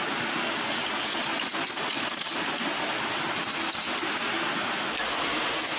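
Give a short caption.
Soft crisp crackles and rustles in several short clusters as fingers pick roasted black spiders off a leaf in a woven basket.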